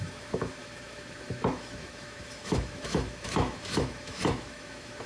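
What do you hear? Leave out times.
Chef's knife slicing fresh ginger on a plastic cutting board: a run of sharp knocks, unevenly spaced, as the blade strikes the board, with a few louder ones.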